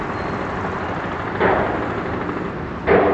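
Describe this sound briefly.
Steady rush of wind and tyre noise from riding an unpowered recumbent bicycle.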